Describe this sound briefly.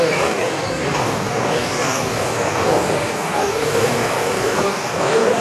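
Several electric RC cars racing in a reverberant sports hall, their motors whining up and down in pitch as they accelerate and brake, with a few sharp knocks from cars hitting each other or the track markers.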